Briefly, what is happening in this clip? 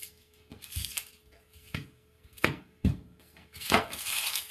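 Papery outer skin being peeled and torn off a red onion by hand, rustling and crackling, with a handful of sharp knocks of a chef's knife and onion pieces on a plastic cutting board.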